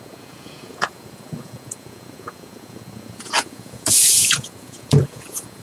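A person quietly sipping beer from a glass: faint mouth and lip clicks, and a short breathy hiss about three and a half seconds in.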